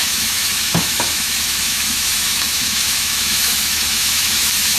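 Chopped cabbage sizzling steadily in a frying pan as it is stirred with a wooden spoon, with a few knocks of the spoon against the pan in the first second and a half.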